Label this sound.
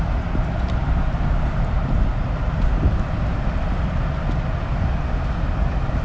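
city ambience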